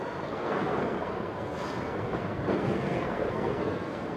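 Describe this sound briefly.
Sea surf washing against a rocky cliff base, with wind on the microphone.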